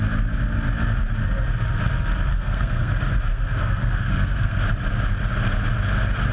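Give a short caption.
Onboard sound of a Caterham Seven racing car's Ford Sigma four-cylinder engine, run hard on track. It climbs in pitch several times and drops back at each gear change, over heavy wind buffeting on the microphone in the open cockpit.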